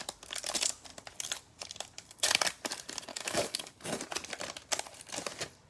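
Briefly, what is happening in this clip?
Plastic cello wrapping of Panini Mosaic football card packs being torn open and crinkled by hands in gloves.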